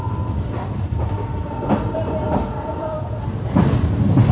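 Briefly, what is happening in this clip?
Passenger train running, a steady low rumble with irregular clacks of the wheels over rail joints.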